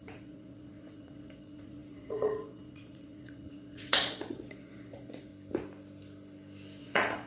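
Kitchen utensils clinking against dishes while seasoning is added to minced meat: four short clinks, the loudest about halfway through, over a steady low hum.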